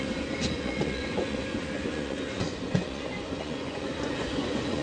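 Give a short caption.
Passenger train running at speed, heard from aboard the train.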